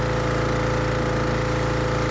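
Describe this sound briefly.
Pressure washer running at a steady, unchanging pitch, with water spray hissing from the wand.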